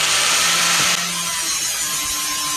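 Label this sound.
angle grinder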